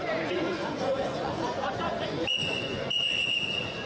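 Referee's whistle blown twice in quick succession about two and a half seconds in, a short blast then a longer one, restarting the wrestling from par terre. Arena crowd chatter runs underneath.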